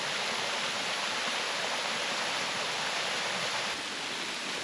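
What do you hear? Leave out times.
Sigua Falls, a waterfall, rushing in a steady, constant roar of falling water.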